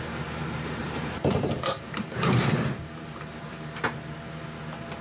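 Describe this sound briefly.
Wood lathe's tailstock and live center being handled and brought up against a cherry platter.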